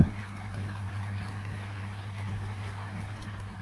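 Mussels and shrimp simmering in sauce in a frying pan: a steady bubbling hiss under a constant low hum. Right at the start, two loud knocks as the spatula strikes the pan and the mussel shells.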